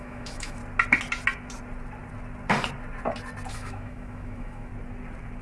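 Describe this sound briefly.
Light metal clicks and taps of a wire frying strainer against an oily frying pan.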